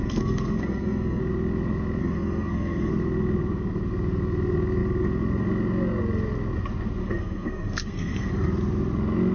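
CFMoto X8 ATV engine running steadily at low speed over rough ground, with a thin steady high whine above it. A single sharp click or knock comes near the end.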